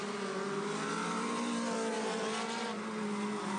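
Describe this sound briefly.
Several racing cars' engines running hard on a circuit, held at high revs with the pitch wavering as they brake and accelerate.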